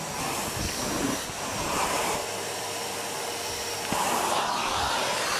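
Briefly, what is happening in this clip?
Cylinder vacuum cleaner running steadily while its floor head is pushed back and forth over the floor.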